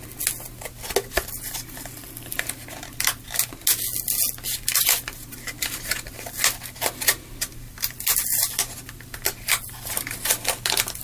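Product packaging being torn open and crinkled: irregular crackling with sharp snaps, a few of them much louder than the rest.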